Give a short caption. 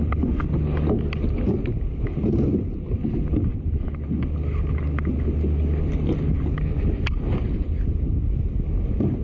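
A steady low drone with wind buffeting the microphone, broken by small knocks and rattles of fishing gear being handled on a kayak's deck.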